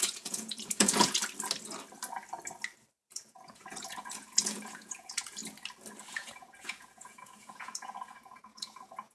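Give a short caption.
Plastic cake scraper smoothing soft Swiss meringue frosting on a cake: wet scraping and squishing with scattered light clicks and taps.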